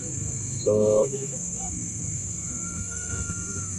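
Night insects chirring steadily at a high pitch, with a single spoken word ("So") about a second in.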